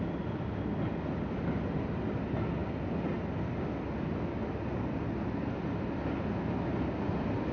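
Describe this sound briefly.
Coaches of a diesel-hauled train rolling past along the platform: a steady loud rumble and clatter of wheels on rail.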